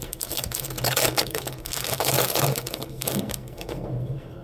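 Foil wrapper of a 2022 Panini Prizm World Cup hobby pack being torn open and crinkled by hand, an irregular run of crackles loudest in the middle that dies away near the end.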